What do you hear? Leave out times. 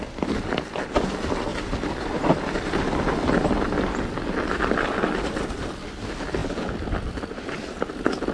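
Mountain bike on Schwalbe Ice Spiker studded tyres rolling over a snowy trail: a steady rattling clatter of tyres and bike.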